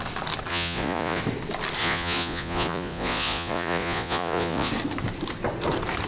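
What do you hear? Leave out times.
Irregular clicks and light clatter of clear plastic sweet cases being picked off perforated metal trays and set down into gift boxes by gloved hands.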